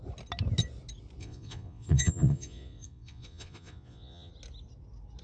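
Metal hand tools clinking and knocking as a socket extension bar is picked up and fitted, with one sharp ringing metallic clink a little after one and a half seconds in.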